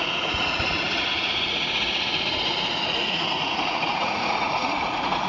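Scale RC Mercedes-Benz Actros truck's sound module playing a running diesel engine as the truck drives slowly past. The noise is steady, and a second, lower whine joins about halfway through.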